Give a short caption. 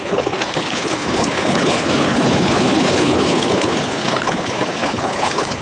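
Small waves washing onto a pebble beach, the surf swelling and easing, with footsteps crunching and clicking on loose stones.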